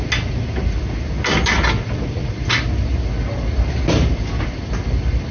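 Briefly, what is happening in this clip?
Metal clunks and clicks as the front steering knuckle, with its brake rotor and caliper, is handled and shifted by hand.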